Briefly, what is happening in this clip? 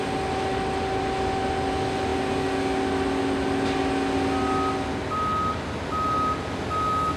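Heavy lifting crane running under load, a low rumble with a steady whine of several held tones.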